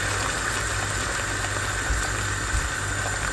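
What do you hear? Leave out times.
Hot water poured in a steady stream into a pan of sautéed chili-paste sauce, running and bubbling into the liquid.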